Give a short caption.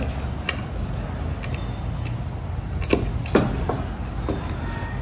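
Light metallic clicks and taps from a screwdriver working the center screw into the recoil starter of a 1950s Sears and Roebuck chainsaw.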